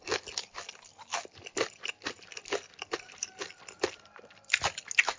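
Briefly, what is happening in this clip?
Crispy fried chicken crust being bitten and chewed close to the microphone: dense crackling crunches.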